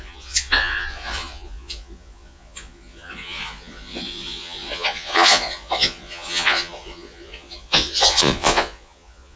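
Scattered clicks and knocks of a soldering iron and a circuit board being handled and set down on a workbench, with a louder clatter about halfway through and the loudest knocks near the end, over a low steady hum.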